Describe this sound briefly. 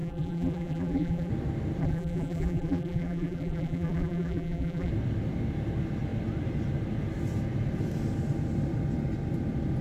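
Steady in-flight cabin noise of a Boeing 777-300ER heard from a window seat: its GE90-115B turbofan engines and the airflow make a loud, even, low-pitched roar, with a few faint steady tones above it.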